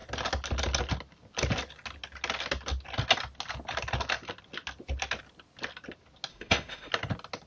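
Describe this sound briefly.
Typing on a computer keyboard.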